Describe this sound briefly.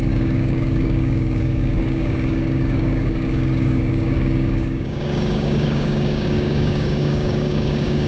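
An engine running at a steady speed. Its note holds steady.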